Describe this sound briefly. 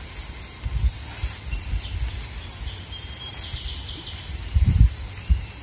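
Insects keep up a steady, high-pitched trill.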